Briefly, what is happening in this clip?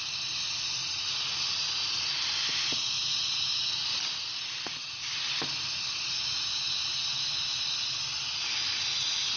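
Steady high hiss of air rushing through a vacuum pick-up (a porous vacuum chuck) as it holds and lifts a thin LED PCB strip.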